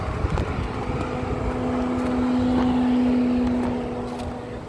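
Jeep Wrangler JK engine idling, a steady hum that swells louder about halfway through and eases off near the end.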